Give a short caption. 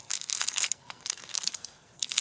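A packet of digestive biscuits being crushed under a car tyre.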